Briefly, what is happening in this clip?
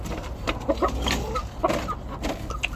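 Chickens being handled in a bamboo coop: a quick run of knocks and scuffling.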